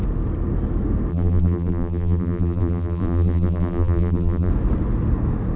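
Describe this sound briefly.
A car driving on city streets: a steady low rumble of road and engine noise.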